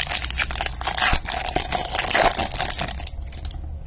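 Foil wrapper of a Topps baseball card pack being torn open and crinkled by hand. The crackling tear is loudest about a second in and again past the two-second mark, and dies away after about three seconds.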